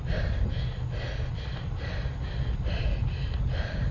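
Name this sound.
breathing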